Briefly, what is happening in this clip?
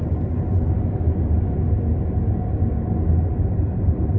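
Steady low rumble of a car driving on a mountain road, heard from inside the cabin.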